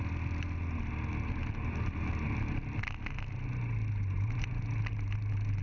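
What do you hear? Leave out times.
Dirt bike engine heard from a camera mounted on the bike, running under load on a rough trail, its engine speed rising and falling as the rider works the throttle. Scattered sharp knocks from the bike jolting over the rough ground run through it.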